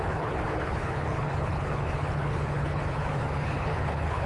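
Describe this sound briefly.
Boeing 787-8's twin turbofan engines running steadily at low power as it taxis onto the runway to line up. In the first moment, the heavier low rumble of a departing airliner climbing away cuts off abruptly.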